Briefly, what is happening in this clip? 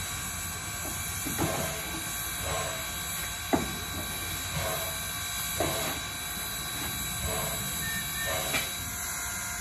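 1907 Baldwin 0-6-0 steam locomotive standing with a steady hiss of steam.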